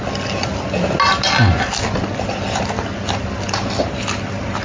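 Close-up eating sounds: noodles being slurped and chewed, with light clicks of forks against a metal pan. A louder, breathy burst about one and a half seconds in.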